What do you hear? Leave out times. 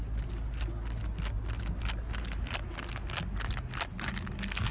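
Wind rumbling on the microphone.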